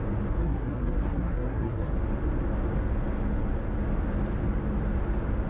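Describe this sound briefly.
Car driving at highway speed, a steady low rumble of road and engine noise.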